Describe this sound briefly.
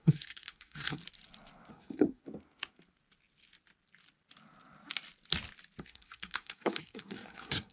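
Plastic stretch wrap being cut with a knife and peeled off a hard plastic cover, in irregular short bursts of crinkling and tearing.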